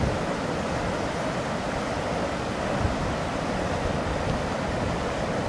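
Steady rush of churning water pouring out of a steam pumping station's discharge outlets.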